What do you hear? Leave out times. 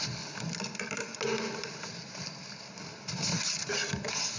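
Background noise in a large hall: scattered sharp clicks and knocks.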